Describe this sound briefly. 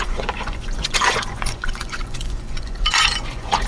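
Wet digging in a privy pit: water and muck pouring, dripping and sloshing, with irregular sharp knocks and scrapes as old bottles are worked out of the fill.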